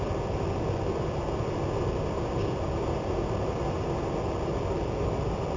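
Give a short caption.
Industrial microwave conveyor-belt dryer running.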